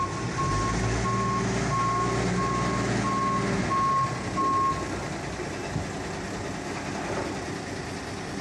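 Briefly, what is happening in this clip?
Diesel engine of a container-handling machine running steadily.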